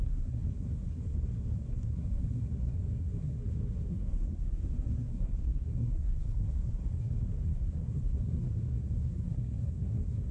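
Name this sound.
wind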